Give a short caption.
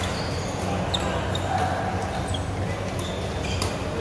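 Badminton rackets striking a shuttlecock with sharp cracks.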